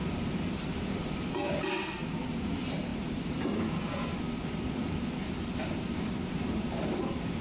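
Stainless steel pots clanking against a stainless steel counter, a few separate metal knocks with the loudest pair about one and a half seconds in, over a steady rush of water spray and galley machinery noise.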